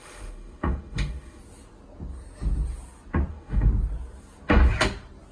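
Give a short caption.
A series of about ten irregular knocks and bumps.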